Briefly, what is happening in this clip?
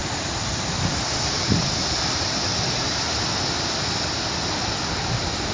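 Sea waves washing in and breaking over a rocky shore, a steady rush of surf, with wind on the microphone adding a few low thumps.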